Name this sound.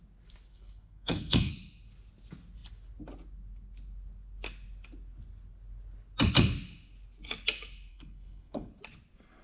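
transmission shaft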